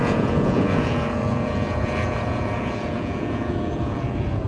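The 50cc two-stroke gasoline engine and propeller of a radio-controlled Yak 54 aerobatic model plane, running steadily in flight with an even drone that eases off a little over the second half.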